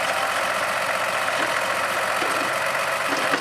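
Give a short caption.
Diesel engine of a New Holland tractor running steadily while its front loader works.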